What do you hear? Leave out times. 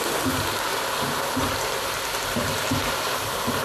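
Vegetables and red wine sizzling in a hot pot as the wine reduces, a steady hiss, with soft scrapes and knocks of a spoon stirring.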